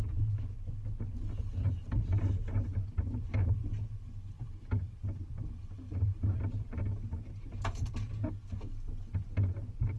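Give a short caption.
Fishing boat on choppy open water: a steady low rumble with frequent short knocks and splashes of water against the hull.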